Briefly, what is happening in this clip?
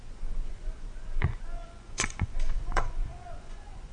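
Paintball markers firing.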